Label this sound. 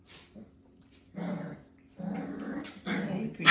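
puppy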